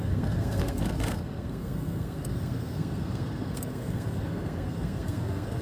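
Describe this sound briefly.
Steady in-cabin rumble of a Nissan March 1.2 hatchback on the move, mostly engine and tyre noise, with a few short knocks along the way.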